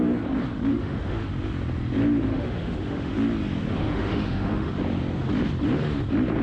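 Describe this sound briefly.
Four-stroke single-cylinder dirt bike engine being ridden, revving up and easing off again and again as the rider works the throttle and gears.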